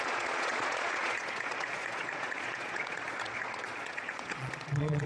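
Congregation applauding: dense clapping that thins after about a second and a half into scattered separate claps, dying away near the end.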